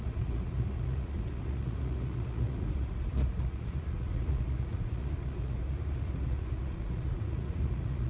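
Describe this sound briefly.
A car driving, a steady low rumble of road and engine noise.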